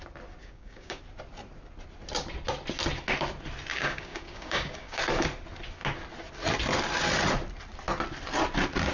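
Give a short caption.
A cardboard USPS Priority Mail box being torn open and unpacked by hand: irregular tearing and rustling of cardboard and paper, with short knocks of the box against the table.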